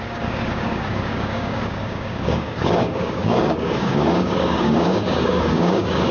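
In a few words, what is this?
truck engine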